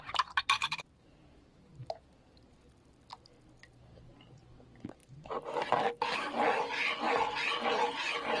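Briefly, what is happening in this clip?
Light rustling and ticking as drink powder is poured from a foil packet.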